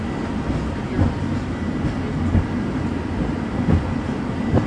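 Peak Tram funicular car running up its track, heard from inside the car: a steady low rumble from the wheels on the rails, with a few sharp knocks about a second apart.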